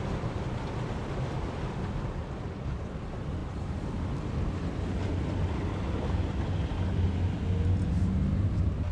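Car driving along a flooded road, heard from inside the cabin: a steady low rumble of engine and tyres with a hiss of water under the wheels, growing louder about six and a half seconds in.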